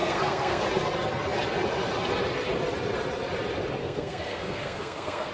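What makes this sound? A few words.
wind and water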